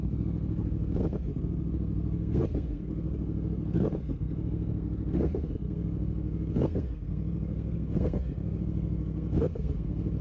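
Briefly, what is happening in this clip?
Yamaha R1M's crossplane inline-four idling steadily through an Akrapovic exhaust in its automatic warm-up mode.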